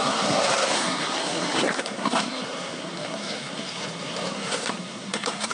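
Skateboard wheels rolling on concrete, with two sharp board clacks about one and a half and two seconds in. About five seconds in comes a quick run of snaps and clacks as the board is popped into a flip trick and hits the ground.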